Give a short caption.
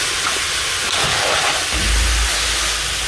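Thin slices of pork neck sizzling steadily in an oiled frying pan.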